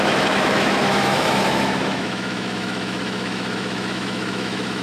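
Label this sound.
ride-on mower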